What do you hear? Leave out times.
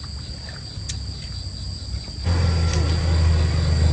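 Insects droning steadily at a high pitch.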